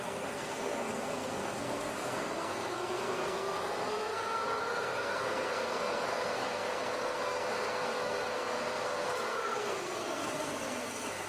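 Bridgeport milling machine's variable-speed head running. Its pitch rises as the spindle speed is turned up about two and a half seconds in, holds steady, then falls back as the speed is turned down near the end. The owner judges the drive a bit noisy but serviceable.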